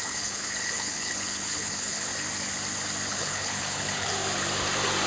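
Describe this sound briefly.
Shallow stream water running and trickling, under a steady high-pitched chirring of night insects.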